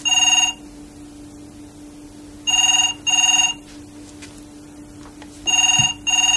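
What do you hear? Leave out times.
Telephone ringing in the British double-ring pattern.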